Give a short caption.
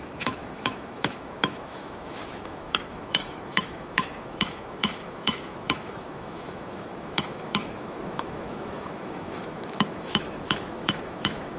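Hatchet used as a hammer, driving pup-tent stakes into the ground.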